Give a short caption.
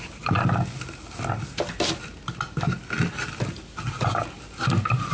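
A Skuttle whole-house humidifier's foam filter pad being worked by hand onto its plastic mesh frame: rustling and scraping with irregular clicks and knocks.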